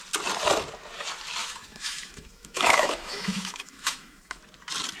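Chickens clucking faintly, with a short sharp knock about four seconds in.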